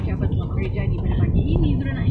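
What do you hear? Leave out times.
Steady low road and engine rumble heard inside a moving car's cabin, with indistinct voices talking over it.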